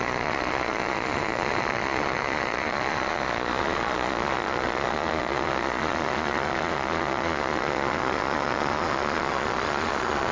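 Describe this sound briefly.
Powered paraglider's paramotor engine and propeller running steadily at a constant pitch, heard close up from the aircraft in flight.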